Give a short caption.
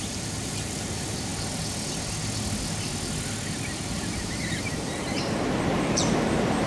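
Outdoor ambience.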